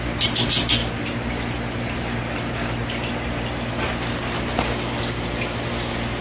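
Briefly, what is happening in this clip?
Steady low hum with a faint trickle of water from an aquarium's filter and pump running.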